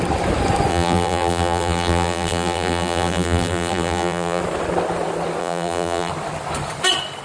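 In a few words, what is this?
golf cart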